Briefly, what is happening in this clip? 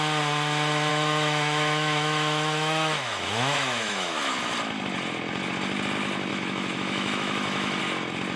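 Chainsaw mill ripping lengthwise through a log, the saw's engine held at full throttle with a steady, slightly wavering note under cutting load. The chain is on its fourth such cut and may be getting a little dull.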